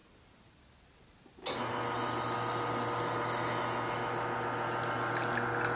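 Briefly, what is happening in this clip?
Nuova Simonelli espresso machine pulling a shot.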